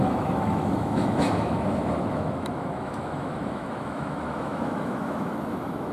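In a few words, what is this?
tram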